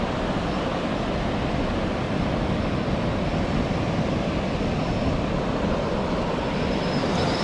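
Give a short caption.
Steady rush of surf and wind.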